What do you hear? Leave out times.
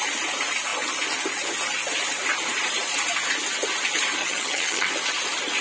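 Steady rush of running water, holding at an even level without a break.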